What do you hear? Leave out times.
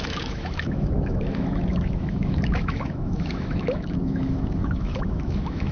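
Water lapping and trickling against a fishing kayak's hull in a running tide, under a steady low rumble of wind on the microphone.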